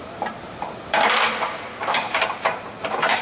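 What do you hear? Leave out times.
Metal winch support bracket being handled and set into place by hand: irregular metal clanks and clinks.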